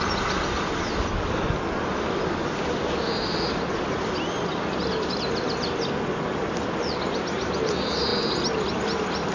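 Honeybees buzzing in a steady hum around an open hive. The bees are getting agitated as frames are taken from them. Small birds chirp repeatedly in the background.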